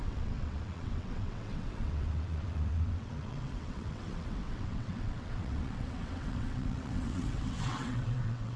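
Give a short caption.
Road traffic on a city street: a steady low rumble of passing cars.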